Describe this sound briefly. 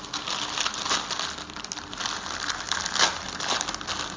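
Plastic instant-noodle packets crinkling as they are torn open and handled by hand, a dense run of sharp crackles.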